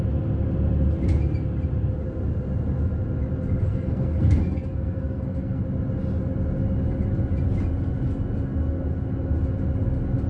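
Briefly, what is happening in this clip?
Interior of a Scania CityWide LF CNG city bus on the move: a steady rumble from the gas engine and road, with a whine that rises and falls slowly. Sharp clicks and rattles come from inside the cabin now and then.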